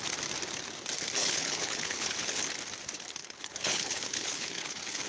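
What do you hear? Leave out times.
A large flock of young racing pigeons taking off together, a dense rush of many wings flapping and clapping.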